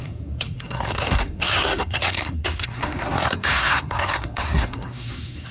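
Paper picture cards and a sticker being handled and slid over a journal page: light clicks and taps, with two longer papery rustles in the middle.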